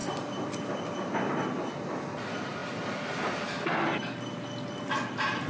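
A leather work boot pushed down into a stainless steel tank of liquid, with one sharp knock about three and a half seconds in, over a steady background noise.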